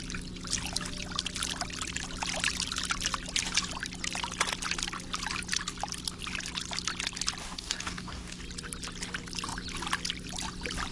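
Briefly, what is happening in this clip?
Water splashing and pouring, with many small crackling splashes, over a steady low hum.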